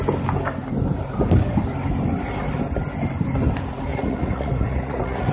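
A Jeep driving along a leaf-covered gravel trail: a steady low rumble of the engine mixed with the tyres crunching and rolling over gravel and leaves.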